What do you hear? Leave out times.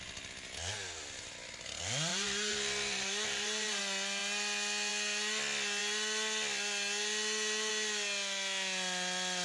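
Stihl MS 441 two-stroke chainsaw running at full throttle, cutting through a log thicker than its bar is long. Its revs drop and pick back up several times.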